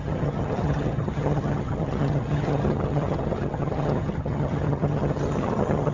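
Wind buffeting the microphone on a moving motorcycle: a steady, low rumbling rush with no breaks.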